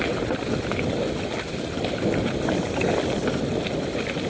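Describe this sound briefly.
Mountain bike riding over a dirt and leaf-covered singletrack: steady crunch and crackle of the tyres, with scattered sharp clicks and rattles as the bike goes over small stones and roots.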